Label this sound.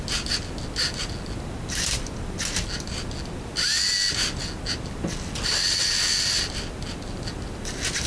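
robot motor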